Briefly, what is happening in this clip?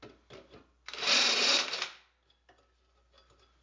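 Cordless drill with a step drill bit boring through a metal brace.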